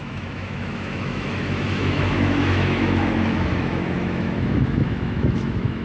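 A motor vehicle passing close by, its engine hum and road noise growing louder over the first two or three seconds and then holding. Wind buffets the microphone near the end.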